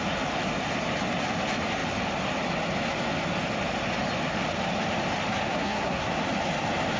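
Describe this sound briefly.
New Holland CR 8080 combine harvester running while cutting soybeans: a steady drone of engine and threshing machinery.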